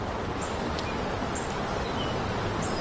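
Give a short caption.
Steady rush of a flowing creek, with many faint, short, high bird chirps scattered through it.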